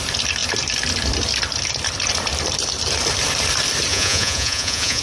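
Batter-coated chicken 65 pieces deep-frying in hot oil in a steel kadai: a steady sizzle full of fine crackling pops, the chicken's first fry to about 85% done.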